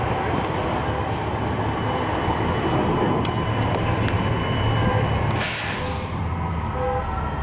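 Fire apparatus diesel engine running steadily, with a short burst of hissing air about five and a half seconds in.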